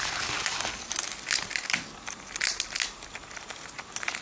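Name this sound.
plastic bag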